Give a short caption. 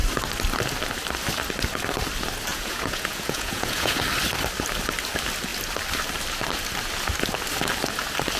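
Rain falling in a woodland: a steady soft hiss with many sharp, irregular drop ticks.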